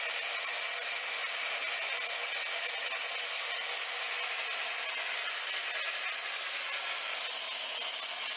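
Electric hand blender running steadily on its chopper bowl, with no break or change in speed, as it chops greens and olive oil into pesto.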